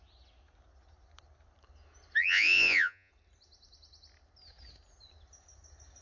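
Blue-and-gold macaw giving one loud call that rises and then falls in pitch, lasting under a second, about two seconds in.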